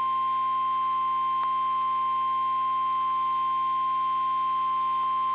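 NOAA Weather Radio's 1050 Hz warning alarm tone, one steady unbroken tone sent ahead of a severe thunderstorm warning to signal the alert and switch on weather radio receivers. A faint click comes about one and a half seconds in.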